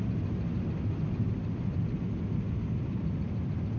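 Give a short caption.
Helicopter in flight heard from inside the cabin: a loud, steady low-pitched rumble of rotor and engine.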